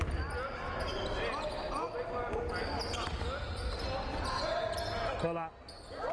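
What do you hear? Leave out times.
A basketball bouncing on a hardwood gym floor, with indistinct voices of players and onlookers around it.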